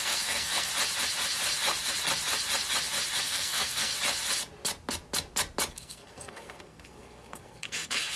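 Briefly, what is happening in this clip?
A sanding sponge rubbed by hand over a 3D-printed plastic part.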